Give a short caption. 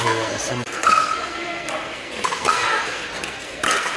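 Pickleball paddles popping the plastic ball in scattered sharp clacks from this and neighbouring courts, over background chatter of players and spectators echoing in a large indoor hall.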